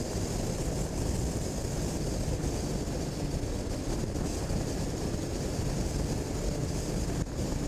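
Triumph Street Triple 765 RS ridden at steady cruising speed: steady wind noise over the bike-mounted microphone, with the three-cylinder engine running underneath.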